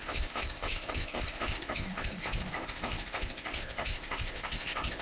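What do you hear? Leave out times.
Farm tractor's diesel engine running steadily with a fast, even knock.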